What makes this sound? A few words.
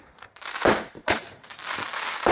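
fireworks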